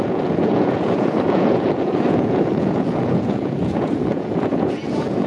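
Wind buffeting the camera microphone, a steady low noise throughout.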